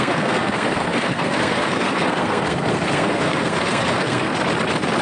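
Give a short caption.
Loud, steady rushing noise on a phone's microphone, with scattered faint crackles.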